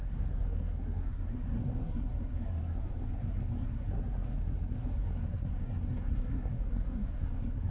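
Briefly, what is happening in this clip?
Diesel engine of a Bobcat E42 mini excavator running steadily under work, heard from inside the operator's cab as a loud, low, even rumble.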